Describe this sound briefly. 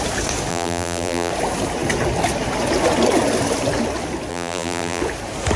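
Sea water lapping and splashing against a seawall.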